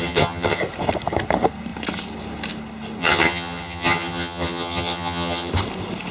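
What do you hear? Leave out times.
Handling noise as the camera is picked up and repositioned.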